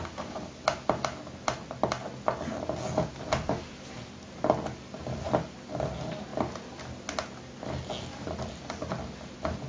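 A small screwdriver turning a keyboard screw into the plastic underside of an IBM ThinkPad laptop: quick, irregular clicks and ticks of the bit and screw against the case.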